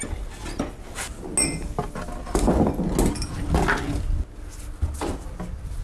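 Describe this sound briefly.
Metal clanking and knocking from a truck trailer's fittings being handled.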